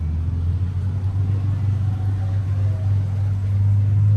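A low, steady motor hum that grows louder about half a second in and is strongest near the end.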